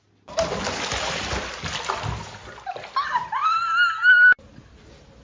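Water splashing loudly in a bathtub for about two seconds. Then a high cry rises in pitch, holds, and breaks off suddenly.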